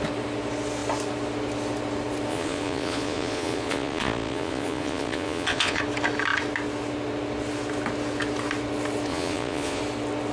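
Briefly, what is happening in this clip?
Scattered clicks and light clatter of small plastic and metal parts being handled and screwed together by hand on a workbench.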